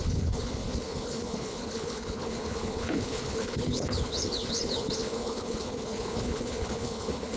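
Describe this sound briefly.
Steady, dense buzzing of a swarm of honeybees flying in the air and around a hive, with occasional low bumps on the microphone.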